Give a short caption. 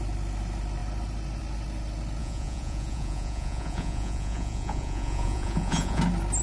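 JCB 3DX backhoe loader's diesel engine running under hydraulic load.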